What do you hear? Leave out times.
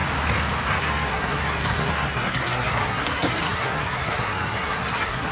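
Labradors drinking from a bowl: faint scattered lapping clicks and splashes over a steady low rumble.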